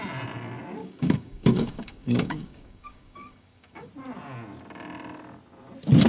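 A wooden door creaking and being knocked shut, with footsteps on boards: a few sharp knocks between about one and two and a half seconds in, a short hush, then more creaking.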